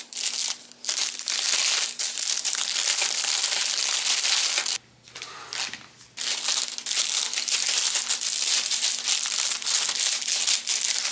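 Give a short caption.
Packaging being crumpled and crushed by hand.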